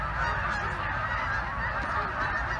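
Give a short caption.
A large flock of migrating geese flying overhead, honking continuously, with many calls overlapping in a constant chorus.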